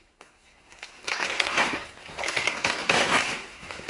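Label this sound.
styrofoam cutting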